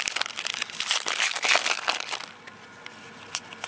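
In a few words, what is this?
card pack wrapper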